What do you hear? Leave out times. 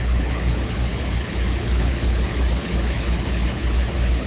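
Steady low rumble inside a passenger car of a steam-hauled train pulling slowly away from a station.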